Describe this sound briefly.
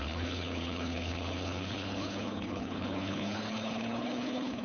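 Farmall 460 tractor engine running at low revs.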